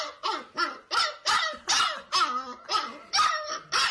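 Husky puppy barking in a rapid, unbroken string of short, high yapping barks, about three a second, each dropping in pitch.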